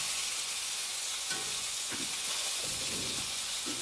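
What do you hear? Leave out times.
Hamburger steak patties with onions sizzling in a hot cast iron pan, a steady frying hiss.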